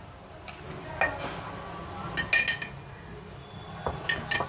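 Metal spoon clinking against a glass jar while powdered sugar is spooned in: one clink about a second in, three quick ringing clinks around the middle, and a few more near the end.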